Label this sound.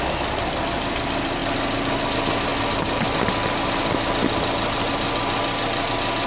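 car engine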